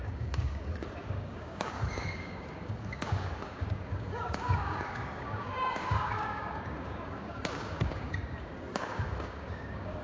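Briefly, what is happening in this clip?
Badminton rally.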